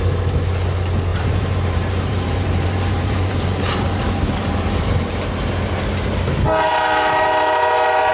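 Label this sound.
train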